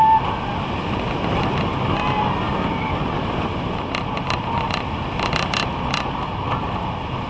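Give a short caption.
Roller coaster train running the track, heard from a camera on the car: steady rushing wind and rumble.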